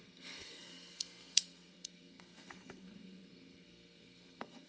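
Hands opening a sealed 2018 Panini Select football card box: quiet rustling of the box and its wrapping with light taps, and one sharp click about one and a half seconds in.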